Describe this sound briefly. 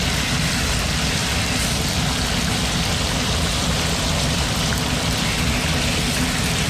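Chicken wings sizzling steadily as they pan-fry in hot oil in a wok, over a steady low hum.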